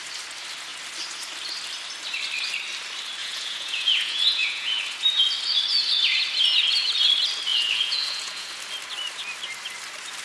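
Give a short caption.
Small songbirds singing outdoors: quick chirps, trills and runs of repeated high notes.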